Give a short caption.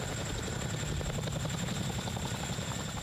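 Boeing CH-47 Chinook hovering close overhead: the steady beat of its tandem rotors with turbine engine noise.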